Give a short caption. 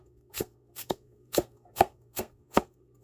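Knife and cleaver chopping kohlrabi on a wooden cutting board.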